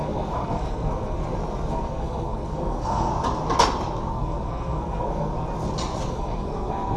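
Racquetball court room noise: a steady low rumble, with a few sharp taps or knocks, the loudest about four seconds in.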